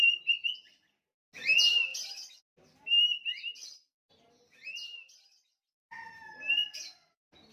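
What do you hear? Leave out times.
Sooty-headed bulbul (kutilang) singing persistently.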